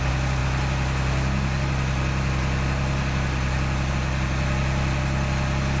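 2021 Ford Bronco First Edition's 2.7-litre twin-turbo V6 idling steadily, just started.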